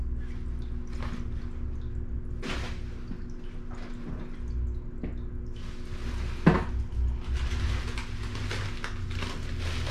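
Clothes and a plastic bag rustling and crinkling as they are handled, mostly in the second half, with one sharp knock about six and a half seconds in. Under it run a steady low hum and faint dripping water.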